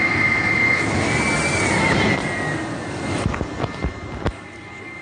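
Spinning carnival ride running, its cars sweeping past close by: a steady high whine over a rumbling rush. The sound drops off about halfway through, with a few sharp knocks near the end.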